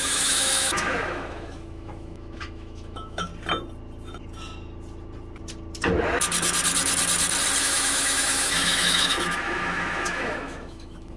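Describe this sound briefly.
Metal lathe turning a multi-groove V-belt pulley, with the cutting tool scraping across the spinning pulley in two cuts.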